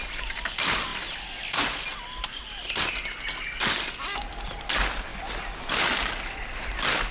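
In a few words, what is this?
machete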